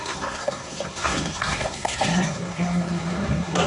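Kitchen tap running steadily into a stainless steel sink, with clinks and knocks of pans and dishes being handled under it and one louder knock about three and a half seconds in.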